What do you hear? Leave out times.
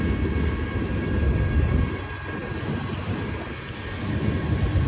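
Union Pacific freight train rolling past, its wheels rumbling and clattering over the rails.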